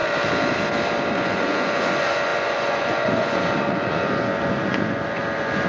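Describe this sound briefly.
Outboard motor of a coaching launch running steadily, with a whine over a rumbling hum and some wind on the microphone.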